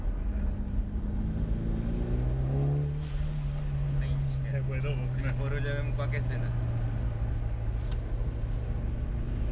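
Mitsubishi Lancer Evolution VIII's turbocharged 2.0-litre four-cylinder engine, heard from inside the cabin. It pulls up through the revs for about three seconds, dips briefly, then holds a steady drone, and rises again near the end.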